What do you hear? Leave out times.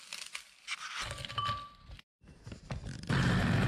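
Plain biscuits being broken up with crinkling and cracking.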